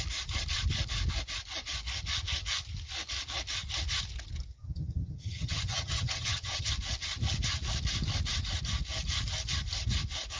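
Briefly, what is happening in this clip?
Wood being sawn with a hand saw: a steady run of rapid, rhythmic saw strokes, with two brief pauses.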